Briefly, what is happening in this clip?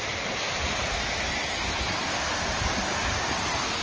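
Waterfall spilling over a stone masonry dam.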